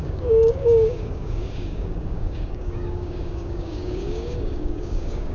Unnamed Road, Louth, UK - grey seals soundscape ...
grey seal soundscape ... mainly females and pups ... parabolic ... starts with a small group then focus on a large pup virtually under my feet who has a sneeze and a snort ... or two ... bird calls ... skylark ... crow ...